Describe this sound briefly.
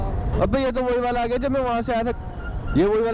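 Royal Enfield Standard 350's single-cylinder engine running under way in city traffic, a steady low rumble mixed with wind noise on the camera.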